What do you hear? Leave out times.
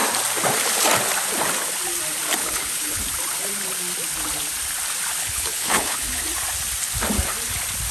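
Shallow river water splashing and sloshing as hands scrub and rinse a wire grill rack, over the steady rush of the waterfall stream.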